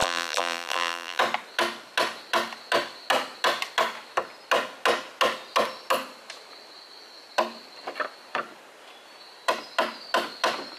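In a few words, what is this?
machete chopping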